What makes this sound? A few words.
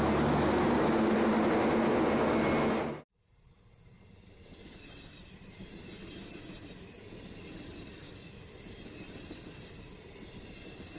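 diesel locomotive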